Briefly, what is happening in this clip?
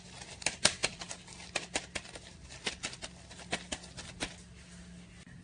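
Light, irregular clicks and taps of a plastic measuring spoon against a ceramic ramekin as cocoa powder is spooned in and the dish is tilted and turned to coat it, about a dozen sharp ticks.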